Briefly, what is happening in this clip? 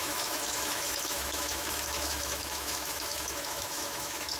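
Pieces of marinated chicken deep-frying in hot oil in an aluminium kadai: a steady sizzle of bubbling oil.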